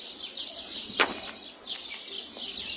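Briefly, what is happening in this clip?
Many small birds chirping continuously, quick high chirps overlapping one another.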